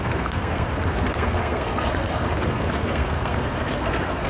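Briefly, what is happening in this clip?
Steady hiss of rain with many scattered sharp ticks, and the crinkle of a black plastic bag being handled.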